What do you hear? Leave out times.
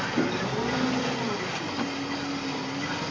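Caterpillar 525B skidder's diesel engine heard from the cab, its pitch rising and falling as the throttle changes, with rattles and clanks from the machine.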